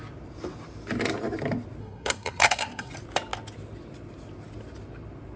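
Hard plastic parts of a DeLonghi brew group rubbing and clicking as it is handled: a short scrape about half a second in, then several sharp clicks over the next second or so.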